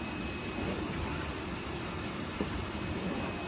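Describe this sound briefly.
CNC oscillating knife cutter running as it cuts a sheet of paper: a steady machine hum with a thin, steady high whine.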